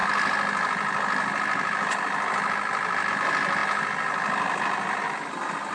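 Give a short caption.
Tractor engine running steadily as it drives through snow, heard from inside the cab.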